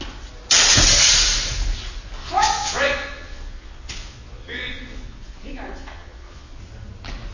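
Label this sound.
sword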